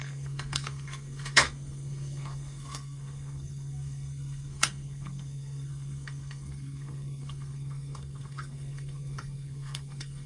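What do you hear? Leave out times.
Scattered small clicks and taps of plastic circuit-breaker accessory parts being handled and pressed together.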